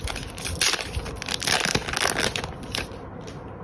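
Foil Pokémon booster pack wrapper being torn open and crinkled by hand: a run of sharp crackling rips, loudest about one and two seconds in, stopping about three seconds in.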